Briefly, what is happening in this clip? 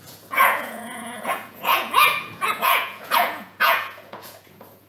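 French bulldog puppies barking in short bursts of several quick barks at a time.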